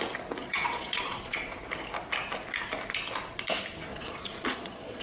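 Close-up mouth sounds of a person biting and chewing tender braised pork off a pork leg bone: wet smacks and clicks at about three a second.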